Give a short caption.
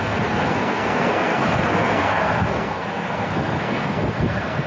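An Indian Railways express train of red LHB coaches.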